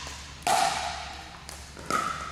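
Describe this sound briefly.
Pickleball paddles hitting a hollow plastic ball.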